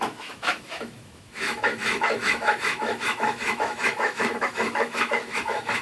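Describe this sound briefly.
Rasp filing a wooden hammer handle held in a vise.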